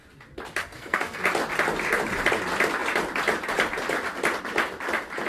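Audience applauding. The clapping starts out of near quiet about half a second to half a second in, quickly builds to a dense, steady patter, and eases off near the end.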